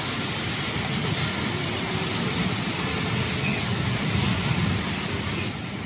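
Heavy sea surf breaking and washing around a limestone sea stack and the rocks below, a steady rushing noise with a deep rumble. The hiss eases slightly about five and a half seconds in.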